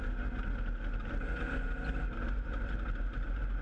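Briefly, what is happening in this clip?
Holden Torana dirt-track race car's engine at racing speed, heard from inside the cockpit: a loud, constant rumble, with the revs rising and falling a few times.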